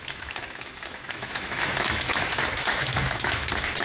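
Audience applauding: faint, scattered clapping that thins out near the start and fills in again from about one and a half seconds in.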